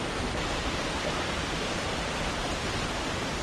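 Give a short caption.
Waterfall on the Borovniščica stream running in high water: a steady, even rush of falling water.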